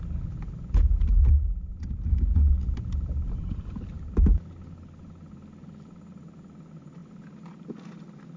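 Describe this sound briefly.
Wind buffeting the microphone in gusts, with a few sharp knocks.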